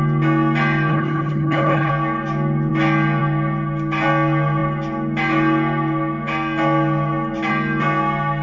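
Two church bells, tuned to C-sharp and G and cast in 1515 and 1650, swinging and ringing together. Their strokes fall out of step, roughly one every half second, over a continuous low hum.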